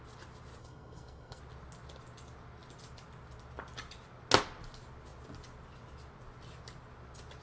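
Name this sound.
card pack wrapper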